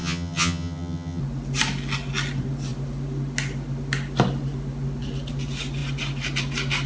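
A small kitchen knife cutting into a green apple: scattered crisp clicks and crunches of the blade through the flesh, with a sharper click about halfway through, over a steady low hum.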